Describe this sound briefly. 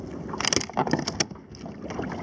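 Wind on the microphone, with scattered knocks and scrapes against the plastic hull of a sit-on-top kayak.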